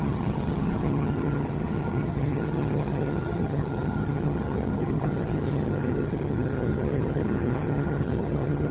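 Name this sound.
reversing alarm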